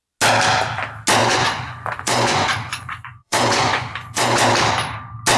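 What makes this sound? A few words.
rifle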